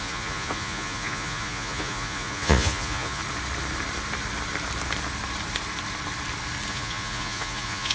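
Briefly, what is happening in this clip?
Shoyu ramen broth bubbling at a rolling boil in a pot, a steady hiss, with scattered light clicks and knocks from handling at the pot.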